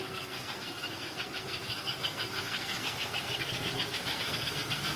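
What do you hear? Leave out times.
Postwar American Flyer S-gauge toy steam locomotives running laps with their trains: wheels rattling over the sectional track and the locomotives' choo-choo units chuffing in a fast, even beat.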